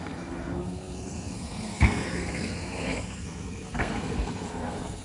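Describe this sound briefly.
Steady hissing outdoor noise with a few dull knocks.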